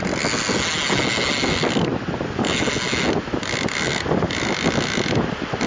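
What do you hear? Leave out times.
Surf fishing reel's drag screaming as a fish runs with the bait and pulls line off.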